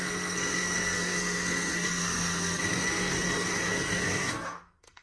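Food processor motor running steadily while chopping cilantro, lemon juice and olive oil into pesto, with a steady whine. It is switched off near the end and spins down to a stop.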